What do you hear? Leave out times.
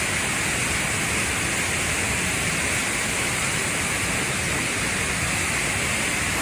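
Steady, even rush of creek water running down a steep channel, unchanging throughout.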